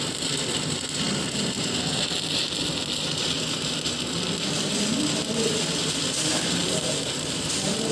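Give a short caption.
Electric arc welding in progress: a steady, unbroken hiss from the arc.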